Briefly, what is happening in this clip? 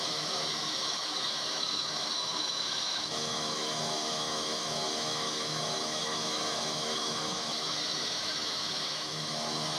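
Belt grinder running, its abrasive belt grinding the steel of a katana blade: a steady hiss over the motor's low hum.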